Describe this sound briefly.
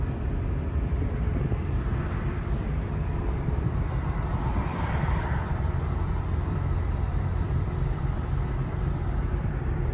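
Steady low rumble of a car travelling at speed on a motorway, tyre and engine noise.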